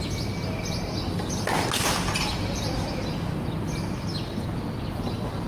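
Tennis ball on a hard court: two sharp knocks about a quarter second apart, about one and a half seconds in, from ball and racket strikes during a rally.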